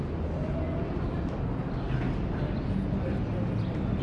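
Busy metro station ambience: a steady, loud rumble with voices of people passing by.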